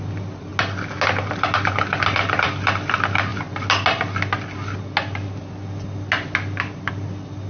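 Metal spoon clicking and scraping against the sides of a bowl as thick yogurt is stirred with powdered sugar: quick, irregular clicks, thinning out after about five seconds.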